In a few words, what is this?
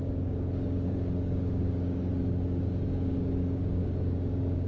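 airplane engine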